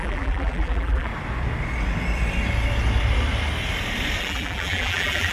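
Street traffic: a motor vehicle passes close by with a low rumble and tyre noise.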